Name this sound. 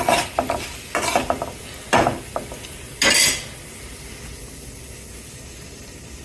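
spatula stirring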